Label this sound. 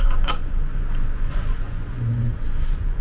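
metal parts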